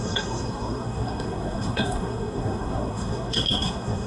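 Cutlery clinking against a plate during a meal: a light tap, another about a second and a half later, then two sharper clinks in quick succession about three and a half seconds in.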